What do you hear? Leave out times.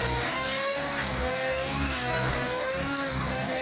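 Nitro glow-engine RC helicopter flying, its engine and rotor whine rising and falling in pitch as it manoeuvres.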